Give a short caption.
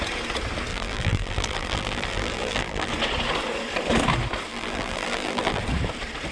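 Yeti mountain bike riding down a rough dirt trail: tyres grinding over dirt and stones, with frequent knocks and rattles from the bike over bumps. Wind rushes over the microphone the whole time.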